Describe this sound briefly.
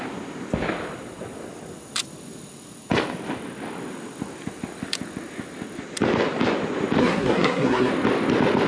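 Aerial fireworks going off.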